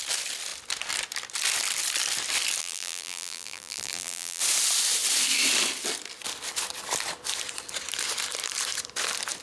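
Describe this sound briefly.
Crinkling, rustling handling noise in irregular bursts.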